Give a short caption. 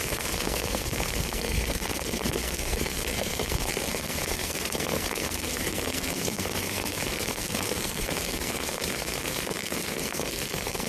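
Steady rain falling, a constant hiss dense with the ticks of individual drops striking a surface.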